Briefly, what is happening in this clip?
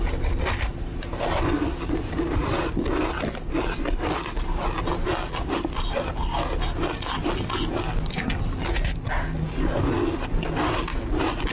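A block of ice coated with buckwheat powder being bitten and chewed close to a clip-on microphone: a dense, irregular run of crunching, crackling bites.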